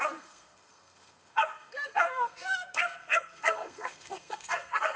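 Border Collie puppy yipping and barking in quick succession, high-pitched short calls that start about one and a half seconds in after a brief lull.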